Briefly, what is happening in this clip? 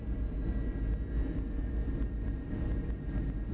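Steady roar of engine and airflow noise inside a Boeing 737's passenger cabin during its descent to land.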